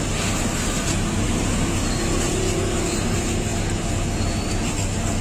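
Steady roadside traffic noise with a low, even hum underneath.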